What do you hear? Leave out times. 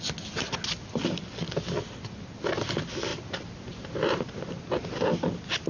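Duct tape and a paper luggage tag being handled, folded and pressed down on a cutting mat.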